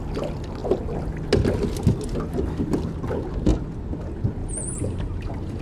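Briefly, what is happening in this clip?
Scattered knocks and clicks of gear and a deck hatch being handled on a small boat, over a low steady hum.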